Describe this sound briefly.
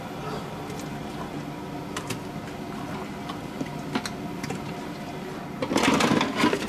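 A steel bowl of boiled pork bones tipped into a large pot of steaming stock.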